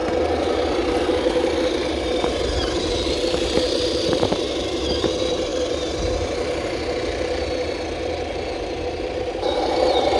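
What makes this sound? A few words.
RC truck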